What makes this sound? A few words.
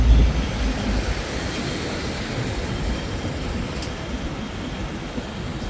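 traffic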